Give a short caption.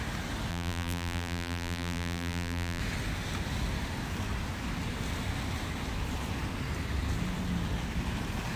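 Steady city road traffic noise.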